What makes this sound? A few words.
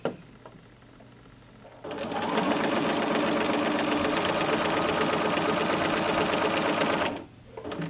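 sewing machine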